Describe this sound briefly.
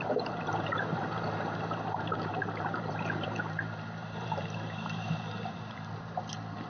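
Underwater sound of a reef dive: a steady wash of water with bubbling and many scattered short clicks.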